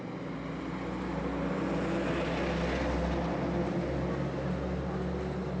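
A heavy vehicle's engine passing close by: a steady low engine drone that swells, loudest about two and a half seconds in, then eases off.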